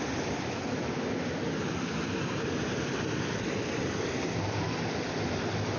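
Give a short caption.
Steady rush of a waterfall's water cascading over rocks.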